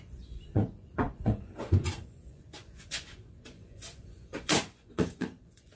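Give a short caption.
Sharp, irregular wooden knocks and clatters as solid oak furniture panels are pried and pulled apart by hand and with a flathead screwdriver, the nailed joints giving way.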